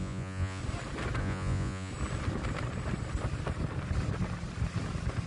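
Motorboat under way at speed: the engine runs under a steady rush of churning wake water, with wind buffeting the microphone.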